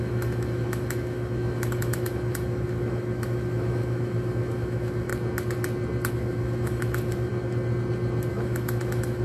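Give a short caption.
A rat gnawing and crunching hard blue rodenticide bait pellets, with quick sharp clicks coming in irregular short clusters. A steady low hum runs underneath.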